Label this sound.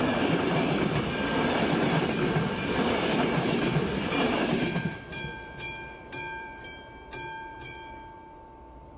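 crossing bell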